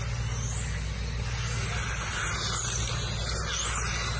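Radio-controlled touring cars running laps, their motors whining high and rising and falling in pitch as they speed up and slow down, thickest past the middle, over a steady low hum.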